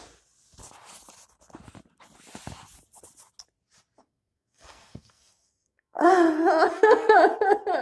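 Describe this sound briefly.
A woman crying.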